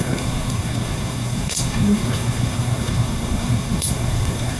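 Wood fire burning in a fire pit, faint crackling broken by two sharp pops about two seconds apart, over a low steady hum.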